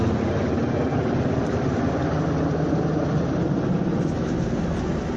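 Firefighting helicopter flying low overhead: a loud, steady rotor and engine noise that starts suddenly.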